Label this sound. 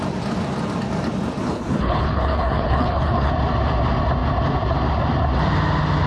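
race car engine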